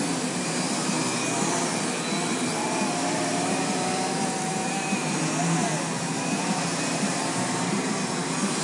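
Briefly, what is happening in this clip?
Many radio-controlled 3D aerobatic planes hovering at once, their motors and propellers making a steady layered drone whose several pitches waver up and down as each plane's throttle changes.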